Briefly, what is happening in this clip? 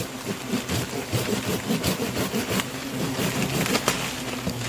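Many black-backed hornets (Vespa velutina) buzzing steadily around a disturbed nest, with plastic-bag and leaf rustling and a few sharp snaps as the nest is bagged on the branch.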